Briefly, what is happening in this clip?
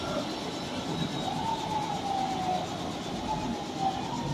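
Police helicopter running on the ground with its main rotor turning, a steady engine and rotor noise under a whine that slides down in pitch and jumps back up several times.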